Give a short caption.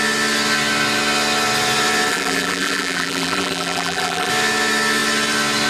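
Tormach PCNC 1100 CNC mill cutting a deep pocket in an aluminium block with an end mill under flood coolant. The spindle and cut make a steady hum with several held tones, unchanging throughout.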